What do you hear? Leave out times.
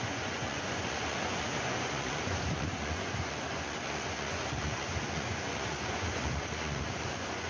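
Heavy tropical rain pouring steadily onto a paved street and roofs, an even hiss of downpour. Underneath it there is an uneven low rumble of wind buffeting the microphone.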